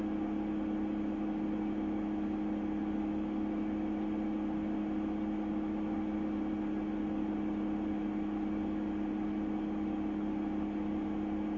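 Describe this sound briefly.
Vehicle engine running steadily: an unchanging hum with two strong low tones that holds at the same pitch and level throughout.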